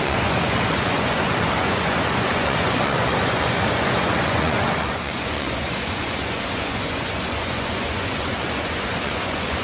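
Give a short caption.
Waterfall, falling water rushing steadily.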